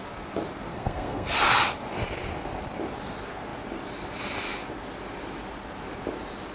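Stylus strokes scratching across an interactive display's screen as a chemical structure is drawn, a series of short hissy strokes. About one and a half seconds in there is one louder sniff.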